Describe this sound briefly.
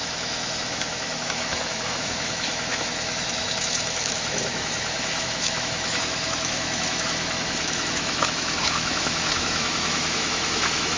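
Steady mechanical hum of an idling motor, with scattered light clicks and rattles.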